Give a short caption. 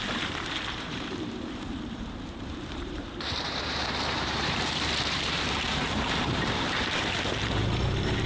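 A Subaru Outback on a dirt forest road.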